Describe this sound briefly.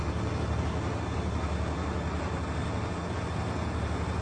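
Steady in-flight aircraft cabin noise: a continuous low engine drone under the rush of air, heard from inside the cabin.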